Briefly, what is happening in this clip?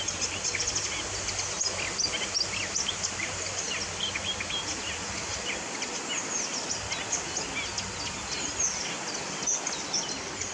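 Several songbirds singing together: many short, high chirps and trills overlapping, over steady background noise.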